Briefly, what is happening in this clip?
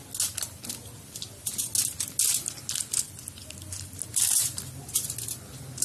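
Aluminium foil crinkling and rustling irregularly as a hand pats and spreads a wet fish mixture across it.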